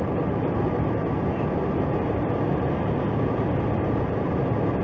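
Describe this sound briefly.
Steady rushing noise of highway traffic going by on a snowy road, picked up by a patrol car's dashcam; it grows slowly louder.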